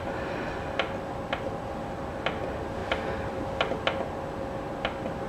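Control button on an Electrolux oven pressed repeatedly to raise the cook time: about eight short clicks, irregularly spaced, over a faint steady hum.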